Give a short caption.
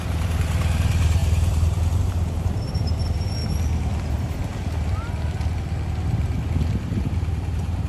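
Slow motorcade driving past close by.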